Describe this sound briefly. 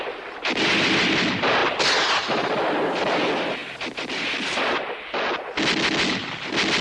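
Dense gunfire on a war-drama soundtrack: rapid rifle shots following one another with hardly a pause.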